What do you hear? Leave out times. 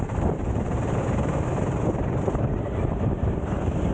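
Go-kart running at racing speed, heard from its onboard camera: heavy wind buffeting on the microphone over the kart's engine and road noise.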